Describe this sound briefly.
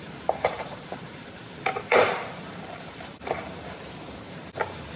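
Chef's knife on a wooden cutting board: a dozen or so separate knocks and chops at irregular spacing.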